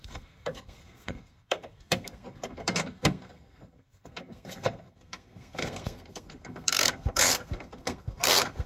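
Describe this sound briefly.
Hand ratchet with a 10 mm socket clicking in quick runs of strokes, with short pauses between, as it tightens the bolts of a trunk latch assembly.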